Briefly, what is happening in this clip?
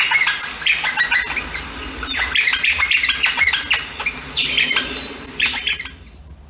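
Crimson rosellas chattering.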